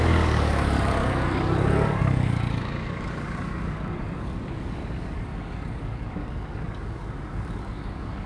南寮漁港, Lüdao Township - In the dock
In the dock
Zoom H2n MS +XY
Taitung County, Taiwan